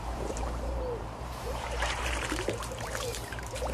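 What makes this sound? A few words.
water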